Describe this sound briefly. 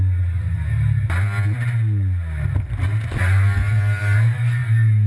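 Stand-up jet ski engine revving up and down over and over as the craft carves and jumps through surf, with rushing water and spray hiss underneath.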